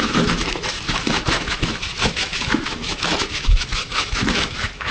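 Crumpled paper towel crinkling and rubbing over leather boxing gloves as they are wiped down after a cleaning spray, a quiet, irregular run of small crackles.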